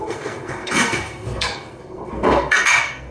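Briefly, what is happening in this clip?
IKEA Olov metal table leg being screwed by hand into a tabletop's mounting plate: scraping and clinking as the leg turns.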